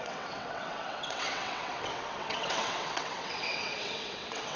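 Badminton rally on an indoor court: a few sharp smacks of rackets hitting the shuttlecock and short high squeaks of shoes on the court floor, over the steady noise of a busy hall.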